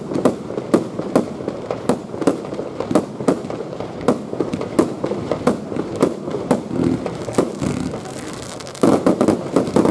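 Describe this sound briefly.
Crown 'Genesis' fireworks firing: a rapid, continuous stream of launch shots and bursting breaks.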